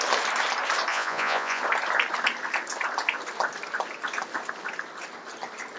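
Audience applauding, many hands clapping, fading out gradually.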